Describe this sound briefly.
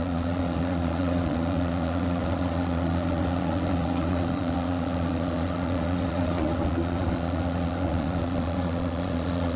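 JCB NXT tracked excavator's diesel engine running steadily as the machine digs into a soil bank. A handful of brief sharp knocks from the bucket striking earth and stones sound over it.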